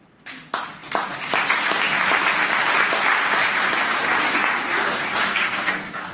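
Audience applauding in a hall: a few first claps about half a second in, swelling quickly into full applause that starts to fade near the end.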